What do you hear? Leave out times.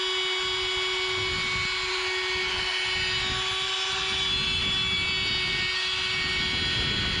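Vonroc oscillating multi-tool running with a scraper blade, scraping silicone off a wooden board: a steady high hum, with uneven scraping noise that rises and falls as the blade is pushed into the silicone.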